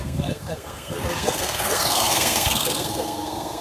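A motor vehicle passing close by on the road, building up from about a second in and fading away near the end, over voices talking in the first second.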